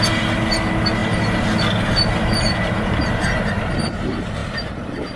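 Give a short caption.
AGCO White 6215 tractor's diesel engine running steadily under load as it pulls a John Deere 714 Mulch-Tiller through corn stalks, with light rattling and ticking from the tillage tool.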